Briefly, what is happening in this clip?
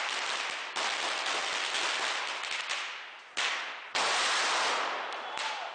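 A long string of red firecrackers burning down, a dense, continuous crackle of rapid bangs.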